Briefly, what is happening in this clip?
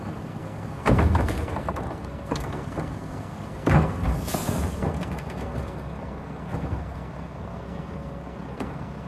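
Mack LE garbage truck's diesel engine idling steadily, with several loud knocks at uneven intervals as trash carts are tipped by hand and banged against the steel carry can on its forks.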